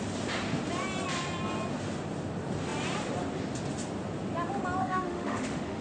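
Steady background noise of a shop interior, with a child's high-pitched voice calling out briefly twice: about half a second in, and again near the end.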